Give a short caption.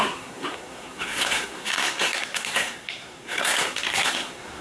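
Close-up chewing and crunching of a pizza slice topped with crunchy hot Cheetos, with sharp crackles of crisp snack pieces being bitten. Crinkling of a snack bag joins in.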